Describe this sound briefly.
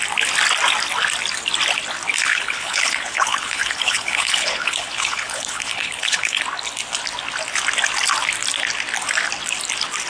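Continuous trickling and babbling of running water, like a small stream, made up of many small irregular splashes.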